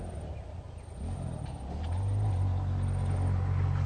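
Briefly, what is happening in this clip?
A small engine running with a steady low hum.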